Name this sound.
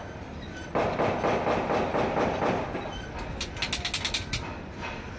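pistol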